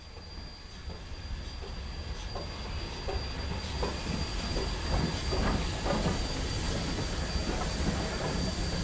Avenue Fonsny, Sint-Gillis, Belgique - Gare Bruxelles Midi
Bruxelles
Gare Bruxelles Midi
Ambiance
Région de Bruxelles-Capitale - Brussels Hoofdstedelijk Gewest, België / Belgique / Belgien